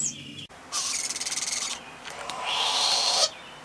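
Young screech owls hissing defensively: two long raspy hisses, the first with a fast flutter running through it, after a brief high thin call at the start. The hissing is the sign of wild, non-imprinted owlets warning off a person.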